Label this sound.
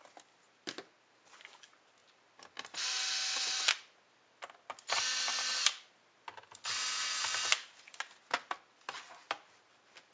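cordless drill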